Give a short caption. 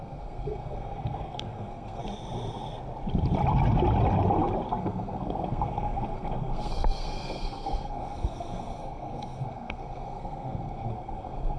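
Scuba diver breathing through a regulator underwater.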